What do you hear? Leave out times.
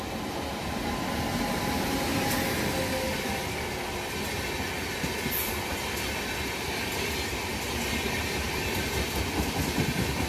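Train passing close by, its coaches rumbling and wheels clattering over the rail joints.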